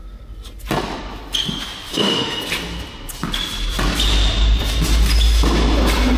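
Tennis ball struck by rackets in a rally: a serve about a second in, then sharp hits about 2 s in and again around 3.5 to 4 s, each followed by the echo of a large indoor hall.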